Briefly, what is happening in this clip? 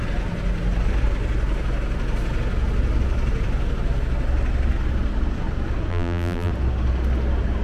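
Outdoor street ambience: a steady low rumble with indistinct voices of passers-by.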